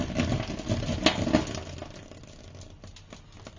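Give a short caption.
Dry ice bubbling and fizzing in water.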